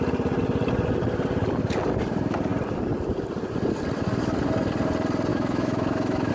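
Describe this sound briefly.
Motorcycle engine running as it rides over a rough dirt track, its note rising and falling with the throttle, with knocks and rattles from the bumps.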